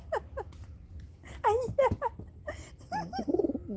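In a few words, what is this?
pigeon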